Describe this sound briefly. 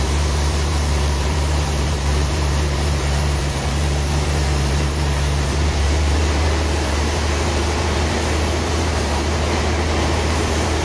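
Band sawmill machinery running with a loud, steady low hum.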